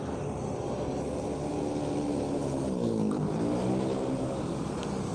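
Motorcycle engine running on the move over a steady hiss of road noise. Its revs fall about two seconds in, then climb again from about three seconds in.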